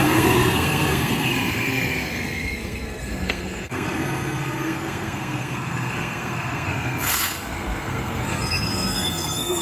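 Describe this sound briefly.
Autocar ACX garbage truck with a Dadee Scorpion automated side-loader running as its arm picks up and empties a recycling cart.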